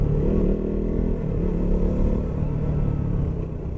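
KTM motorcycle engine running at low, fairly even revs as the bike rolls down a road, with small rises and falls in pitch.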